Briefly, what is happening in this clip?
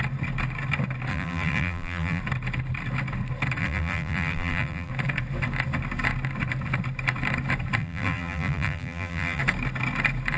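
Rush of water and spray along the hull of an A Class foiling catamaran sailing fast, with a steady low rumble of wind buffeting the hull-mounted GoPro.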